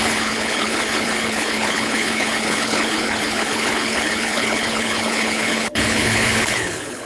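Electric hand mixer running steadily, its wire beaters whipping fat and powdered sugar into a cream in a glass bowl. The motor hum dips briefly near the end, then winds down and stops.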